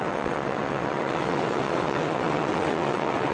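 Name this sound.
vehicle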